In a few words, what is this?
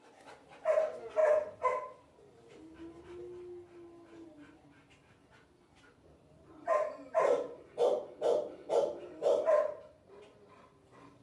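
dog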